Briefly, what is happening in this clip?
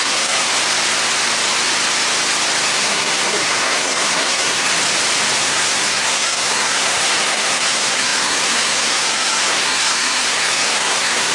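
Pressure washer running with a steady motor note.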